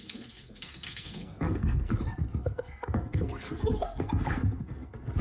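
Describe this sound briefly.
A poodle and a cat play-fighting.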